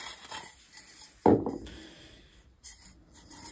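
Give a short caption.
A wooden stool leg being handled at a workbench and vise: scattered knocks of wood on wood.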